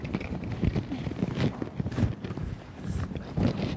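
Irregular footsteps and a few light knocks and clicks as a person moves about searching on a stage floor.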